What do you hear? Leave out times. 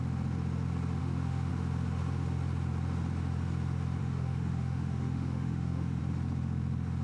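A towing boat's engine running steadily under way, a loud low drone that holds the same pitch throughout, with water rushing in the churning wake.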